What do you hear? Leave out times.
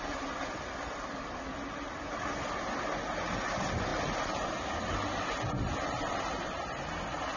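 Jeep Wrangler driving through a muddy water hole: engine running under throttle while the tyres churn and splash through the mud, growing louder as it approaches.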